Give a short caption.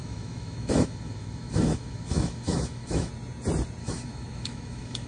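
Aerosol can spray hissing through a lighter flame in short bursts, used as a makeshift torch on burning sneakers.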